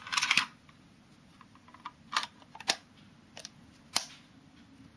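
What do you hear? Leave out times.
Parts of a 1953 Hasselblad 1000F medium-format camera being handled and fitted together: a series of sharp clicks and clacks from its viewfinder, film magazine and dark slide.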